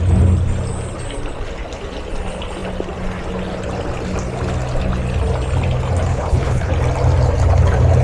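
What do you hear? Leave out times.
Water splashing and trickling steadily into a stone fountain basin, with a low steady hum underneath.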